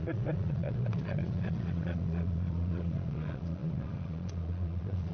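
Steady low rumble of road traffic, with faint voices in the background.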